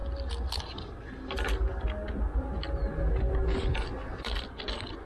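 Scattered small clicks and taps of broken camera parts from a smashed GoPro HERO7 Black being handled, the sharpest about a half, one and a half and four and a half seconds in.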